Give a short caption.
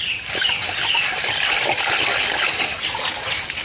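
Birds chirping over outdoor rural ambience, with scattered light clicks and knocks.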